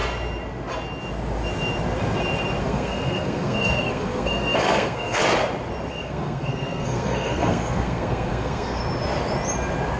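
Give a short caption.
Forklift working beside a truck: a steady low motor hum, its reversing alarm pipping in two stretches, and several loud knocks as it handles the pallets.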